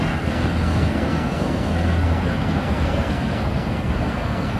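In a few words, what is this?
freight train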